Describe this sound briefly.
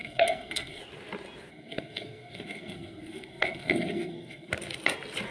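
Bubbles of a large silicone pop-it fidget toy being pushed through by fingers.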